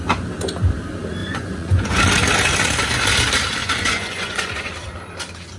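A car jack being let down to lower the car: a few sharp metallic clicks at first, then about three seconds of loud, dense rattling noise that fades away.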